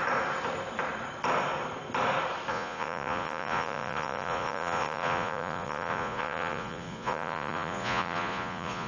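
Traditional valve spring compressor being worked by hand: a string of sharp metal-on-metal knocks, each ringing briefly, about one to two a second, growing sparser and softer near the end.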